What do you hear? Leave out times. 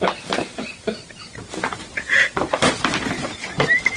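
Paper gift bag crackling and rustling in irregular bursts as a kitten wrestles with it and pushes into it.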